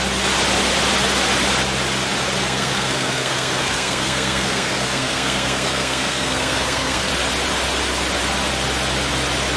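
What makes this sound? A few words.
water fountain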